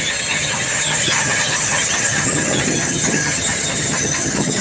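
Crawler bulldozer's diesel engine running under load as it travels on its steel tracks pushing earth with its blade, a loud, steady mechanical din with a constant rattle.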